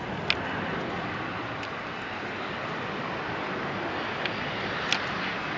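Steady drone of a small twin-engine propeller plane approaching on final from a distance, with a few faint clicks.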